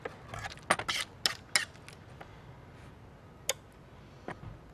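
A metal fork clicking and scraping against a tray, lobster shell pieces and a metal bowl while cooked lobster meat is picked out. A quick run of sharp clicks comes first, then two single clicks later on.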